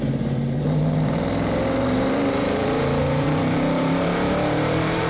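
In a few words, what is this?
car engine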